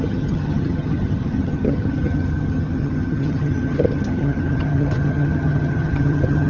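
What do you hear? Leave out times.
Sydney Trains C set double-deck electric train standing at the platform with its doors open: a steady low hum and rumble from the idling train, with a thin steady high whine and a few faint clicks.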